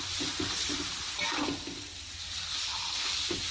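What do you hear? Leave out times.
Minced chicken sizzling in a hot metal wok as it is stir-fried with a metal spatula: a steady frying hiss.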